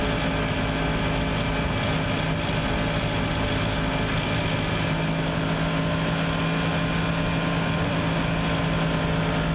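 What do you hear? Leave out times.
Mercedes-Benz SLS AMG GT3's 6.2-litre V8 heard from inside the cockpit, held flat out at steady high revs.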